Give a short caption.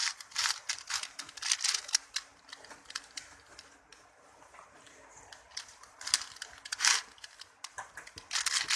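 A 4x4 Rubik's cube being turned by hand while its edges are paired.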